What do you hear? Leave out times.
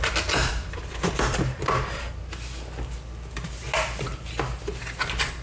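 Dash cam's retail box being opened and its contents handled: scattered light knocks and clicks.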